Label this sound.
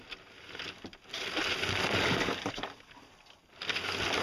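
concrete mixer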